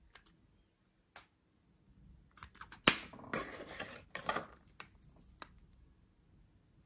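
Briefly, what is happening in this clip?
Kinder Surprise chocolate eggs being unwrapped: their thin foil wrappers crinkle and tear in bursts, with short quiet pauses and a few sharp clicks between them.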